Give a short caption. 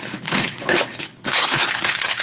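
Plastic snack packaging crinkling and rustling as it is handled, in three long stretches with short pauses between them.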